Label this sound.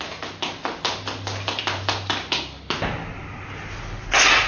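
dagger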